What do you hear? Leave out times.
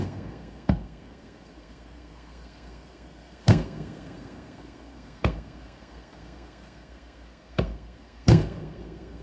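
Aerial firework shells bursting overhead.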